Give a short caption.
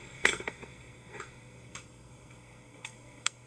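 Hard plastic Minecraft action figures clacking and clicking as they are set down and moved on a tabletop.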